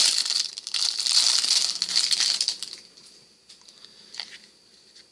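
Clear plastic wrapper of a trading-card starter deck crinkling and tearing as it is pulled open, for about three seconds; then quieter, with a few faint ticks as the cards are handled.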